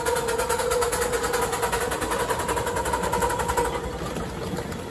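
Miniature railway train running past, a small locomotive pulling passenger carriages: a fast rhythmic clatter with a steady whining tone, both fading about four seconds in.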